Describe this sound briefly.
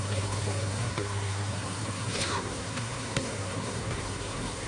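Sliced onions frying in oil in a pot, a steady sizzle with scattered crackles, as a wooden spatula stirs them and now and then clicks against the pan. The onions are turning light brown.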